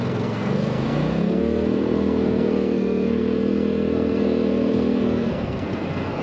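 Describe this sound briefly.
John Deere 7810 tractor's diesel engine running under load.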